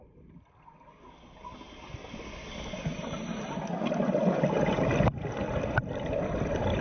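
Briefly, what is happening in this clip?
Underwater rushing and bubbling from scuba divers' exhaled regulator bubbles.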